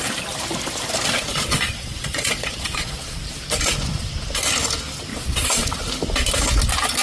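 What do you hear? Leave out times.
A hoe scraping and dragging through dry, stony soil, with irregular scrapes and the clink of small stones.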